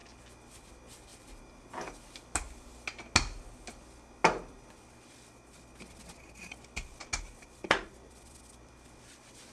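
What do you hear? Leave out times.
A rolling pin working pie dough on a floured counter.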